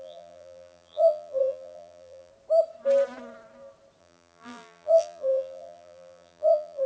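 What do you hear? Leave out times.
Male common cuckoo giving its two-note "cuck-oo" call, a higher note falling to a lower one.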